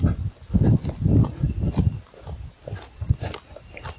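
Handling noise from a handheld camera carried along on foot: irregular low thumps and light clicks.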